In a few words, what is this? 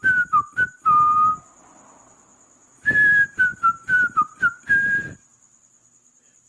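whistling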